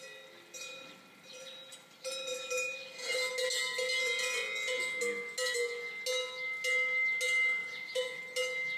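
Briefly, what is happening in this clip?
Cowbells on several cows clanking and ringing irregularly as the cows move about and drink, several bells of different pitches at once.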